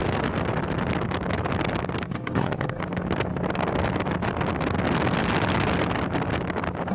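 Speedboat engine running steadily at speed, a constant low hum under the rush of wind buffeting the microphone.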